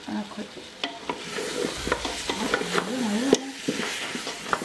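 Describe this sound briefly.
Beef and tomato sauce sizzling in a hot aluminium pot while a wooden spoon stirs and scrapes, knocking repeatedly against the pot.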